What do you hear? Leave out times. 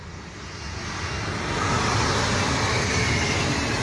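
Red regional electric multiple-unit train passing close by on the line.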